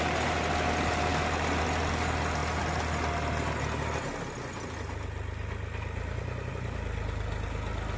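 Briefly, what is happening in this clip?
A New Holland Ghazi tractor's diesel engine runs steadily while driving a front-mounted reaper binder that is cutting wheat.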